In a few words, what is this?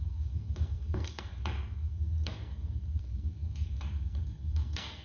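fireplace fire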